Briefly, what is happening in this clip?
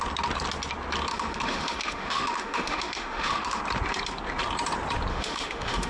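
Rope block and tackle being hauled tight by hand to pull a tree over: a continuous run of clicking and rattling from the rope and pulleys, with heavy, laboured breathing from the worker. A low rumble comes and goes under it.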